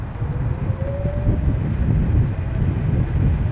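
Wind rumble on the microphone and road noise from a moving electric bicycle, steady throughout, with a faint thin whine rising slightly in pitch during the first second or so.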